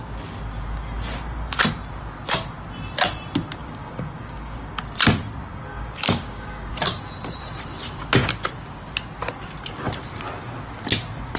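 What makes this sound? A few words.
slime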